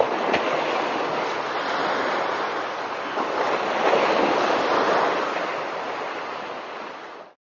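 Small sea waves washing against the shore, with wind on the microphone; the sound swells and eases, then fades and cuts off about seven seconds in.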